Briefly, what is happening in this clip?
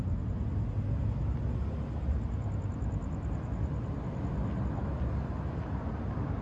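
City street traffic: a steady low rumble of passing cars with no distinct events.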